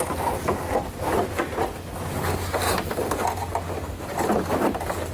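Felt hood insulation pad being handled and pressed into place against the underside of a steel car hood: irregular rustling, scuffing and light knocks, over a steady low hum.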